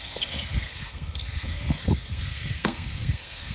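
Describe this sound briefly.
Wind buffeting a phone microphone, with sharp knocks and clatter from a BMX bike landing and rolling on concrete.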